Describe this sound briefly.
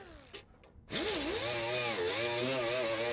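Die grinder with a small abrasive disc grinding on a 1958 Chevy Delray's steel floor pan, its pitch wavering as it is pressed into the metal.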